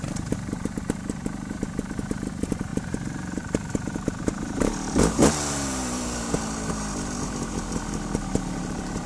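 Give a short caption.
Trials motorcycle engine running at low, steady revs as the bike is ridden slowly over the trail.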